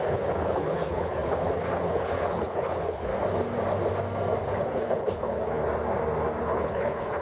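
Talgo passenger train behind a Renfe class 252 electric locomotive rushing past at speed: a loud, steady rumble and rush of wheels on rail as the coaches go by.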